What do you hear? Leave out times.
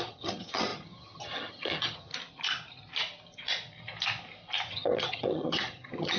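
A person eating whelk (sea snail) meat: one long slurp as the meat is sucked off chopsticks.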